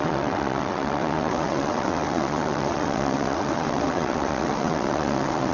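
Steady roar of jet aircraft in flight, an even rushing mix of engine and wind noise.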